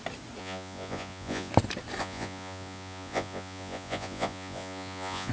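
Light, irregularly spaced clicks and taps of a ratchet wrench and bit being worked onto a screw, about ten in all, with the sharpest knock about one and a half seconds in.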